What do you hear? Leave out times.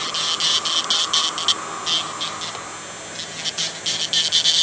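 Electric nail drill running with a cuticle bit, a high whine broken by rapid scratchy bursts as the bit grinds away loose cuticle skin at the nail edge.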